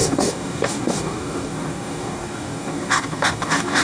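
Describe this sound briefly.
Bristle brush dabbing and scraping oil paint onto a textured canvas.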